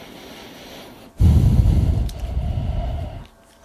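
A loud rush of breath blowing onto the microphone, starting about one and a half seconds in and lasting about two seconds, heaviest in the low end, over a faint steady hiss.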